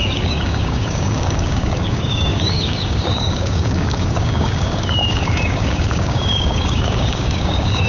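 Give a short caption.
Steady rush and splash of water as great white pelicans flap and plunge their bills while fishing.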